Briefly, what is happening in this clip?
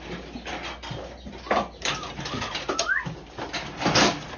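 Knocks and clatter of a cattle-handling chute, scale and gates as Nelore steers are moved through one at a time.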